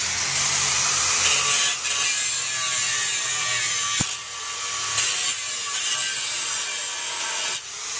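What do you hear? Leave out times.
Bosch GWS 060 angle grinder cutting into a steel angle beam.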